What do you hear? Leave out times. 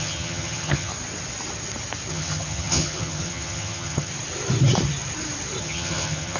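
Steady high-pitched drone of insects.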